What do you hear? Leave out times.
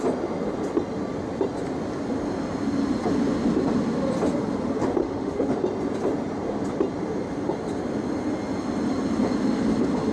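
Thameslink Class 700 electric train moving slowly through the platform, a steady rumble with its wheels clicking and clacking sharply over the rail joints.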